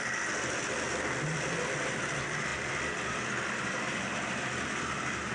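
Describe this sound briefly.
H0-scale model train running on its track: a steady whirring rumble of the locomotive's motor and the wheels on the rails.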